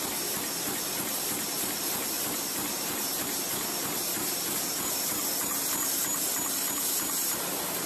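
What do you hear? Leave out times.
Power presses stamping plug-terminal hollow pins.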